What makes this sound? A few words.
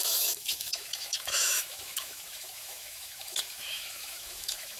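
footsteps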